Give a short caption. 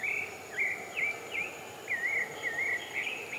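Pale-breasted thrush singing long runs of quick, varied whistled notes, broken by a couple of short pauses, over a steady high insect drone.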